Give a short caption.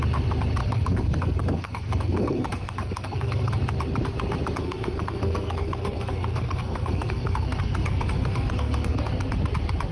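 Rapid, even four-beat hoofbeats of a single-footing stallion on an asphalt road, over a steady low engine hum.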